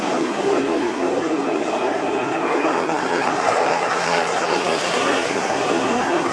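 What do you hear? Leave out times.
Speedway bikes' 500cc single-cylinder methanol engines racing around the dirt oval. The pitch rises and falls as the bikes swell past and fade away through the turns.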